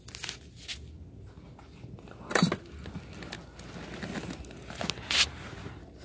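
Close soft rustling and handling noise from clothing and a phone held in the hand, in a few short bursts, the loudest about two and a half seconds in.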